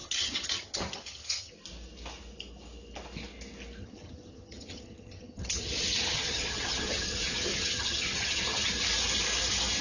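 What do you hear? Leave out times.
Crab shells clicking and cracking as boiled crab legs are pulled apart by hand.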